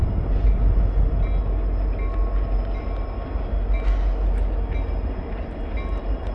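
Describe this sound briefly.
CN diesel freight locomotives hauling a train over a bridge, a deep steady rumble.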